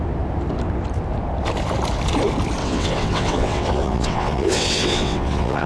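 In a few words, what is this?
fish splashing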